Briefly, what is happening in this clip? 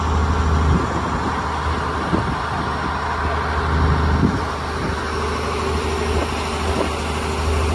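Engine of a wooden fishing boat running steadily underway, a low even hum, with water rushing past the hull.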